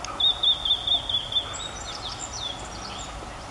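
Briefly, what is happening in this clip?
Blue-and-white flycatcher singing.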